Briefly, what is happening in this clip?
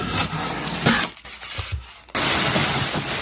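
Plastic bag liner and plastic food packs crinkling and rustling, with many sharp crackles, as packs are pulled out of a styrofoam shipping box; the rustling stops briefly a couple of times.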